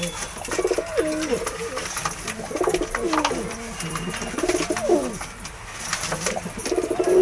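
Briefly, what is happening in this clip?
Madrasi pigeons cooing.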